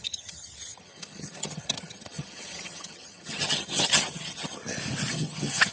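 Snow crunching and scraping on the ice as a hand and feet move through it, with scattered sharp clicks and a louder stretch of crunching about three and a half seconds in.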